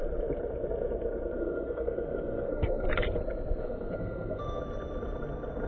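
Steady, muffled underwater rumble picked up by a camera underwater, with a brief burst of noise about three seconds in.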